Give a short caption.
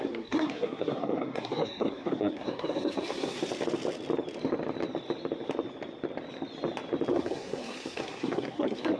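Many fireworks and firecrackers going off at once: a continuous rattle of bangs and crackling.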